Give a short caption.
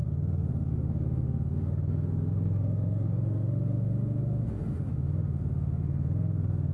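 Yamaha MT-07's 689 cc parallel-twin engine running steadily while riding slowly in traffic.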